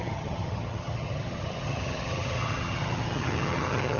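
Road traffic: a steady low engine rumble from passing vehicles, swelling a little near the end as one draws closer.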